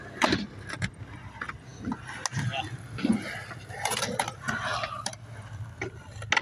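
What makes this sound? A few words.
skateboard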